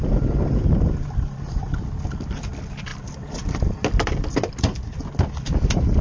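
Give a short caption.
Wind buffeting the microphone over a steady low boat rumble, with many short sharp clicks and knocks scattered throughout.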